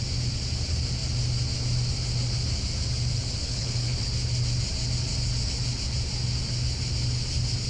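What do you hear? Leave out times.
A steady low drone with a constant high, hissing shimmer above it, unchanging, with no distinct events.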